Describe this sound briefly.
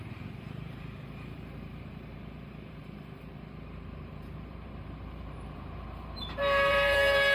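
Diesel passenger train approaching, its low engine rumble slowly growing louder.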